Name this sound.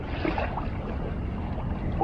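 ocean waves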